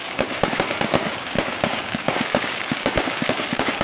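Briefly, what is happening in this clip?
Fireworks display in a rapid barrage.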